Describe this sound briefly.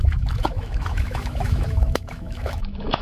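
A hooked rohu thrashing and splashing in shallow water as it is pulled in and landed by hand.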